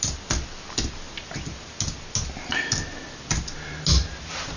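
Computer keyboard keys clicking as a word is typed: separate keystrokes at an uneven pace, with one louder click about four seconds in.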